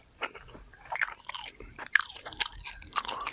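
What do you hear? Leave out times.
Close-miked biting and chewing of crispy garlic fried chicken: irregular crunching and crackling of the fried coating throughout.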